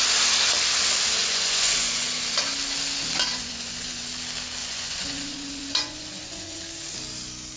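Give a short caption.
Shredded water spinach stir-fried in hot oil in a stainless steel wok.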